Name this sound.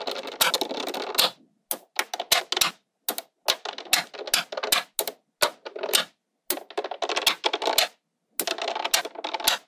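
magnetic balls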